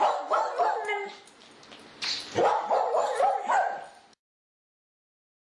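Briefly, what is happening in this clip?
A dog barking in short, sharp runs of barks.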